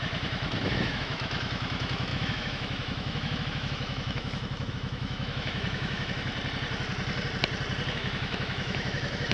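Ducati Multistrada motorcycle engine running at low speed as the bike rolls slowly over grass, a steady, even pulsing with a few faint ticks.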